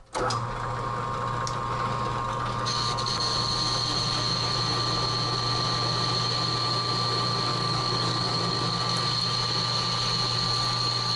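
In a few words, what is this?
lathe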